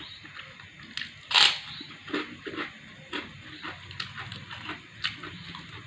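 Close eating sounds: a person chewing with wet clicks and smacks, with a sharp crunch about a second in and smaller crunches after, as a fried kerupuk cracker is bitten and chewed.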